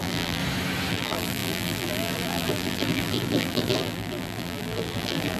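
Metal ladle clanking and scraping against a wok while cauliflower pieces are stir-fried over a gas flame. The clanks come in quick clusters about 2.5 to 3.5 s in and again near the end, over a steady rumble.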